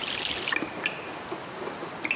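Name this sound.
tap water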